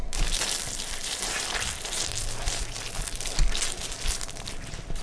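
Crackling, rustling scraping noise of a hot hard-candy batch being worked on the candy table, with scattered light knocks. It starts abruptly at the outset and eases off near the end.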